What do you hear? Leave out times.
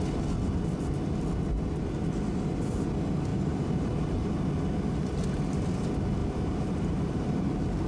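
Steady engine and airframe noise of a Boeing 737-800, heard inside the cabin as the jet taxis after landing. Its CFM56-7B turbofans are running at low power, giving an even rumble with a faint steady hum and no sudden changes.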